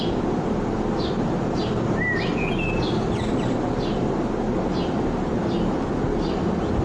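Birds chirping over a steady background hiss: a short high call is repeated over and over, with a brief rising whistle about two seconds in.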